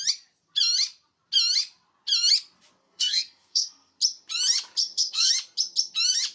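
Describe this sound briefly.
Long-tailed shrike (cendet) singing.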